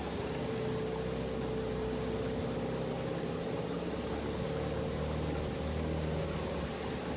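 Outboard motor of a small wooden longboat running steadily, a continuous engine drone with a slightly wavering pitch.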